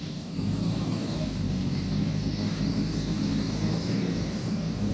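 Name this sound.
backhoe engine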